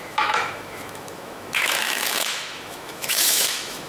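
A deck of playing cards being riffle-shuffled on a table. There is a short burst about half a second in, a rippling riffle lasting under a second in the middle, and a shorter burst near the end.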